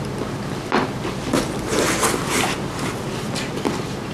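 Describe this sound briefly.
Cardboard jigsaw puzzle pieces being handled, slid and tapped down on a puzzle board and wooden floor. There are a few sharp taps.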